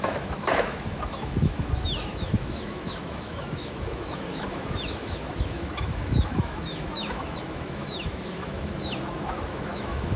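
Domestic chickens clucking and chirping: a few clucks at the start, then short, high, falling chirps repeating about twice a second, with a few low thumps underneath.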